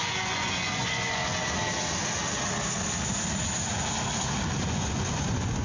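Airbus A320-232's twin IAE V2500 turbofan engines at takeoff thrust during the takeoff roll: a loud, steady jet noise with a high hiss that is strongest in the middle.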